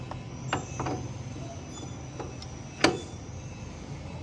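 A few scattered light metal clicks and taps of a hand tool working on a forklift steer-axle kingpin housing, with one much sharper knock about three seconds in, over a steady low hum.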